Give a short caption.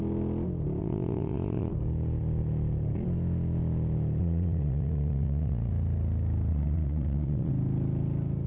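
Ducati Scrambler 800's air-cooled L-twin engine under way, pulling up through the gears: the pitch climbs and drops sharply at each of several gear changes.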